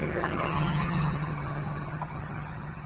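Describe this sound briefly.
Street traffic: a motor vehicle passes close by.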